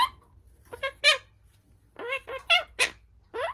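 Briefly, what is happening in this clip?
Monk parakeet (Quaker parrot) chattering in short pitched chirps and squawks, some sweeping upward, in three bursts with brief pauses between.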